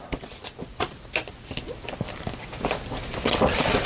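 Paper instruction manual being handled and unfolded: faint, scattered rustles and taps that build into denser rustling near the end.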